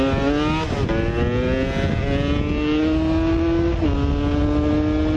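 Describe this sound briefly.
Yamaha DT 200's single-cylinder two-stroke engine pulling hard through the gears.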